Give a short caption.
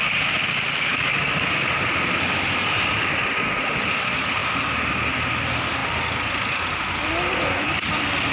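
Cars and SUVs driving past on a highway.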